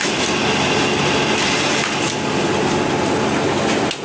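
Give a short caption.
Large Océ photocopier running a copy job, its feed and transport mechanisms whirring and clattering as paper moves through. It starts abruptly.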